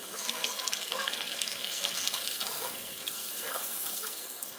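Poori dough sizzling as it deep-fries in hot oil in a cast-iron pan, the sizzle rising just after the dough is slipped in and carrying on as a steady hiss with small crackles.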